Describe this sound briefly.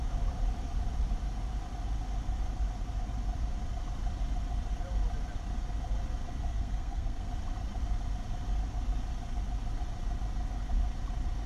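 Single-engine propeller aircraft's piston engine and propeller droning steadily, heard from inside the cockpit, with a deep rumble and a steady hum.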